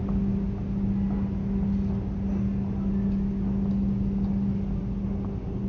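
ÖBB class 4020 electric multiple unit standing still, its onboard equipment humming steadily in one constant low tone.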